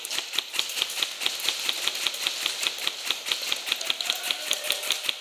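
Airsoft gun firing a long rapid string of shots, about nine sharp cracks a second, which stops just before the end.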